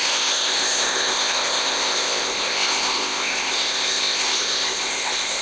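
Isuzu tanker truck driving slowly past in street traffic: a steady hiss of engine and road noise, with a low engine rumble coming in about half a second in.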